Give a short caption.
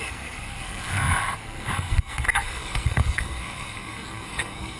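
Rigid inflatable boat running fast over a choppy sea: a steady rush of engine and water, with heavy bursts of wind buffeting the microphone and scattered sharp knocks. The sound is heard through a waterproof camera housing.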